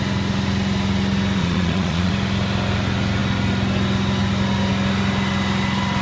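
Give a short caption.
Detroit 450 hp diesel engine of a 1991 Pierce Arrow aerial ladder fire truck running steadily, with its level and tone shifting several times.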